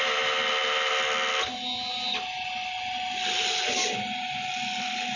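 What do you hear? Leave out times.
DTF printer running a nozzle check.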